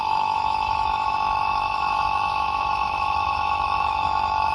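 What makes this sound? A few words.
machine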